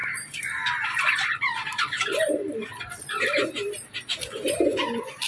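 Budgerigars chattering and warbling. A lower arched call comes three times, a little over a second apart, in the second half.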